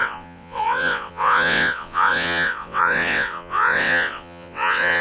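Newborn baby crying just after birth: a run of about eight short wails, each rising then falling in pitch, with brief pauses between them.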